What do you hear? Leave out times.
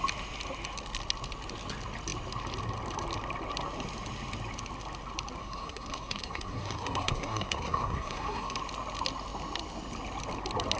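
Underwater sound through a dive camera's housing: a steady, muffled water rush with many scattered faint clicks.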